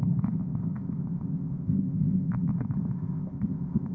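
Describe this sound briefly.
Aquarium water heard underwater: a steady low rumble with frequent small pops and clicks of bubbles.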